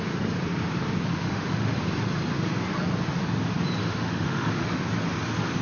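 Steady low rumble with a faint droning hum.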